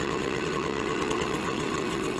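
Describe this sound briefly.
Stihl 660 two-stroke chainsaw on a Norwood PortaMill chainsaw mill running steadily under load as it rips a log lengthwise into boards.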